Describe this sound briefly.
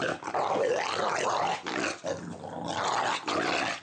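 Boxer dog play-growling while being wrestled.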